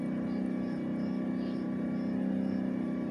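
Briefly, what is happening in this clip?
A steady low mechanical hum made of several close tones.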